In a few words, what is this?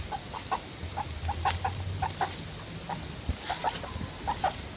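guinea pig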